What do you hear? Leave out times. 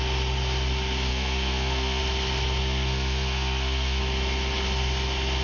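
Chrysler 20 hp two-stroke outboard motor running steadily at speed, pushing a small speed boat.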